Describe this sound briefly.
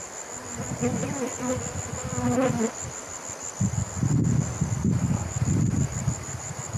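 An insect's steady, high-pitched, rapidly pulsing trill, with low gusts of wind buffeting the microphone now and then.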